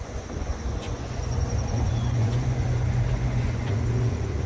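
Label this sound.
motor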